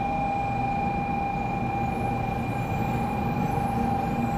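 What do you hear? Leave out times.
An N700 series Shinkansen pulling slowly into the platform.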